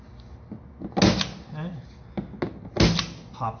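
Spring-loaded glazing point driver firing diamond glazing points into a wooden window sash to hold the glass: two sharp metallic snaps just under two seconds apart.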